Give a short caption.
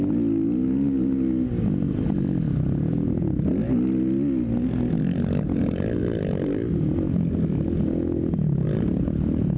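Dirt bike engine running hard across sand dunes, its pitch repeatedly rising and falling as the throttle is worked.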